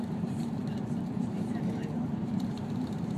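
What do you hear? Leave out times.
Steady running noise of a diesel passenger railcar heard from inside the cabin as it moves slowly: a low hum and rumble.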